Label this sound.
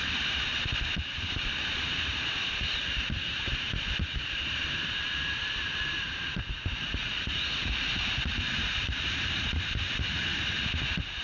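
wind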